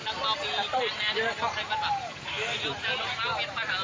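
Several people talking over one another, with a steady low rumble of road traffic underneath.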